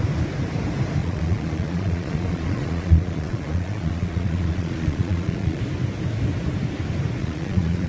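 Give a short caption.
Flooded, muddy mountain creek rushing past in full spate: a steady, heavy rush of water, deep and dense.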